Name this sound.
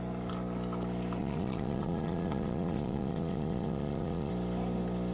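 espresso machine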